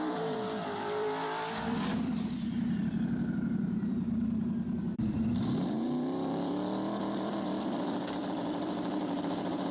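Drag-car engines at the starting line: revs waver, then are held at a loud, steady high rpm until a sudden cut about five seconds in. Another engine then revs up and holds steady at high rpm while staged.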